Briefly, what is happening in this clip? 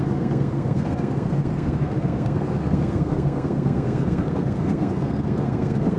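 Engine and road noise of a vehicle driving steadily, heard from inside it: an even low rumble with a faint steady hum underneath.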